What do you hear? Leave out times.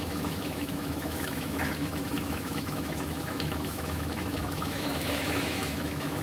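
Hilsa fish pieces cooking in a thin turmeric masala in a wok, the liquid bubbling and sizzling steadily over a low steady hum.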